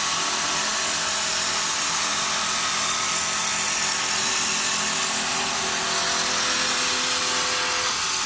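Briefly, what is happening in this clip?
Automatic wood-turning lathes for rolling pins running: a steady, loud mechanical hiss and whir of motors and turning wood.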